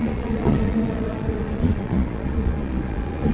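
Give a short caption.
DSB S-tog electric train rolling slowly along the platform.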